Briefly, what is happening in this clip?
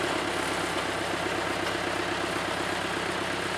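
Farm tractor engine running steadily.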